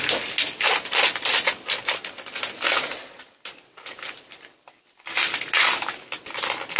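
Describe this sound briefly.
Crinkling and crackling of a small plastic sachet being handled and opened, most likely the packet of fried shallots (bawang goreng) for the instant noodles. It comes in runs of quick clicks and rustles with a couple of short pauses.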